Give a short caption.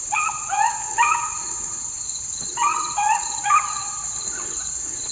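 A pack of beagles baying out of sight, in bouts of short broken calls, as hounds do when running a rabbit on scent. Under them runs a steady high-pitched drone of insects.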